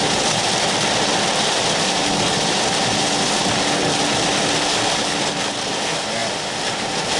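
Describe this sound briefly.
Hurricane wind and heavy driving rain, a constant loud rush of wind and rain heard from a moving vehicle, with a faint steady hum that comes and goes.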